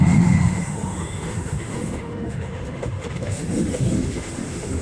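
Motorcycle engine and road rumble while riding. The loudest part comes in the first second, as another motorcycle passes close alongside, then it settles to a steadier, quieter rumble.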